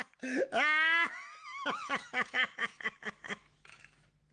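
A person laughing: after a short vocal sound at the start, a quick run of short pitched 'ha' pulses fades out near the end.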